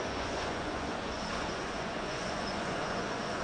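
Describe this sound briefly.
Airbus A350-900's Rolls-Royce Trent XWB turbofans at takeoff thrust: steady, loud jet noise through the takeoff roll and climb-out.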